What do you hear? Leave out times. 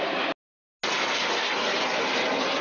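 A formation of airplanes flying overhead.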